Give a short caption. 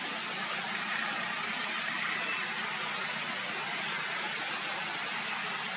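Steady outdoor background noise, an even hiss.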